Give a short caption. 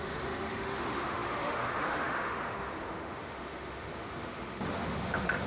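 Street traffic with motor engines running, mixed with kachoris deep-frying in a karahi of hot oil.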